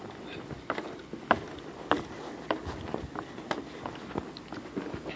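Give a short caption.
Footsteps knocking on a suspension bridge's deck at an irregular walking pace.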